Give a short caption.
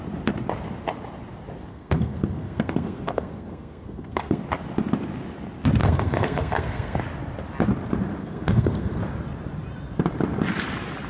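Aerial fireworks shells bursting one after another: a continuous run of sharp bangs, some in quick clusters, with a low rumble rolling between them.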